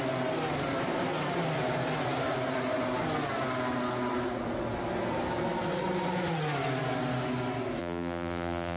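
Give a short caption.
A pack of MotoGP race bikes' 1000 cc four-stroke engines at high revs, several overlapping, their pitch falling again and again in quick steps as they downshift under hard braking.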